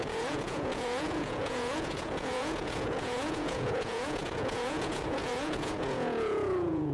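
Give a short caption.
Nissan GT-R R35's twin-turbo V6 revved hard through a loud exhaust, its pitch jumping up and down quickly over a dense crackling. It is held high for a moment.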